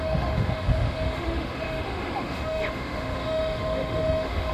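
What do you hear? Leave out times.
Steady high whine over a low rumble from an Airbus A320neo-family jet airliner being pushed back by a tug for departure.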